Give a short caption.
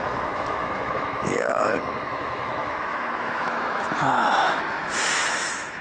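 Steady wind and road noise from a motorcycle on the move, with two short vocal sounds from the riders.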